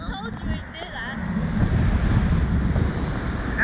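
Wind buffeting the microphone of a camera mounted on a swinging reverse-bungee ride seat, a steady low rumble. The riders laugh over it in the first second or so and again near the end.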